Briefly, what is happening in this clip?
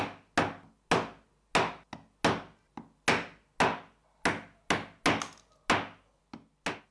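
Mallet striking a Lekoza multi-prong stitching chisel through leather into a board, punching the hand-stitching holes.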